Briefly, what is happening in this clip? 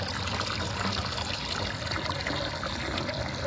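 Water running steadily from an open hose end into a part-filled plastic bucket, a constant splashing rush. The new whole-house carbon filter tank is being flushed through the hose to rinse out carbon fines.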